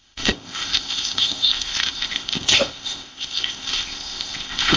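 Gloved hands working a timing chain onto cam sprockets: faint rubbing and rustling with light metal clicks, the loudest a single sharp click about two and a half seconds in.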